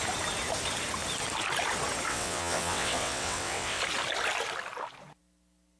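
A canoe paddle dipping into calm water: soft splashes and drips from the strokes over a quiet water background, fading out about four and a half seconds in.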